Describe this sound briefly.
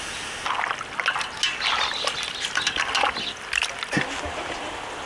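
Carbonated water fizzing over cubed beef in an enamel bowl, a soft steady hiss.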